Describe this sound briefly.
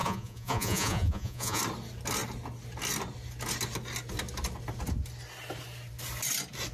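Handling noise: irregular rubbing, scraping and light knocks as a plumber moves about and takes hold of a water meter union.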